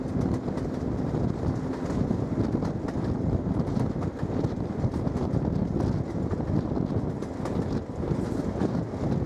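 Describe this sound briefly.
Diesel-hauled train running, a loud steady mix of engine and wheel-on-rail noise with a faint steady hum.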